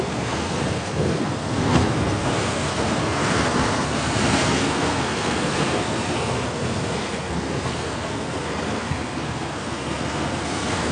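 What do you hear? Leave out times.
Sea surf washing over shore rocks: a steady hiss of breaking waves.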